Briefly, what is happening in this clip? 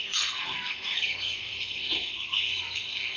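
A flock of 32-day-old Australorp chicks peeping continuously, a dense chorus of short high calls.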